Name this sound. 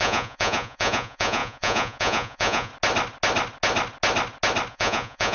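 impacts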